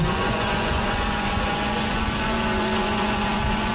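DJI Mavic Air 2 quadcopter's propellers humming overhead as it hovers and slowly descends: a steady drone hum with several faint held tones.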